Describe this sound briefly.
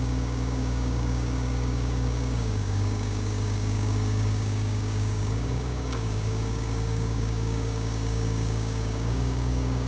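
12,000 lb Hyster LP-gas cushion-tire forklift engine running steadily, its engine speed dipping and recovering several times.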